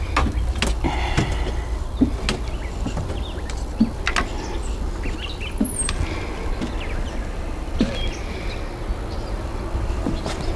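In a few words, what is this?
ambience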